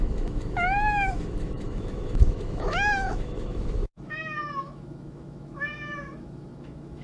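Domestic cat meowing: short meows that rise and fall in pitch, about two seconds apart. The first is caught at its tail end, and two more follow. After a sudden brief break about three and a half seconds in come two higher-pitched meows about a second and a half apart.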